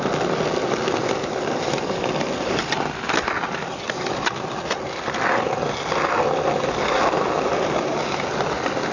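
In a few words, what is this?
skateboard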